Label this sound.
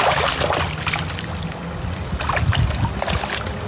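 splash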